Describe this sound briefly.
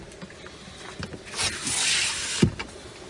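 Manual rear sliding window of a 2020 Chevrolet Colorado pickup cab being unlatched and slid open by hand. It gives a few short sliding scrapes in its track and sharp latch clicks.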